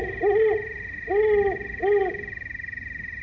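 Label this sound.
animal call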